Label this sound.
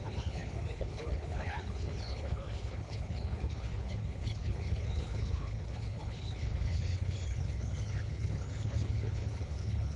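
gull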